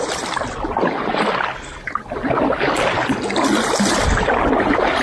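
Kayak paddle strokes through calm water, with water splashing and rushing along the hull, easing off briefly about two seconds in.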